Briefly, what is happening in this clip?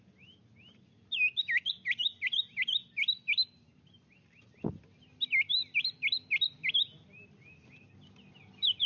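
Common iora singing.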